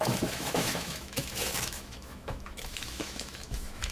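Foil trading-card pack wrappers crinkling as the packs are picked up and handled, in a string of irregular short rustles.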